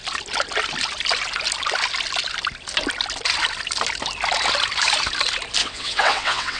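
Water splashing and trickling as raw chicken wings are rubbed and rinsed by hand in a metal basin, with wet wings dropped dripping onto a woven bamboo basket.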